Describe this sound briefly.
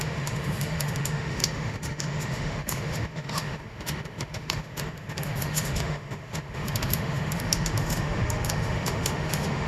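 Clear plastic photocard sleeves and card holders being handled: scattered small clicks and crinkles, over a steady low hum.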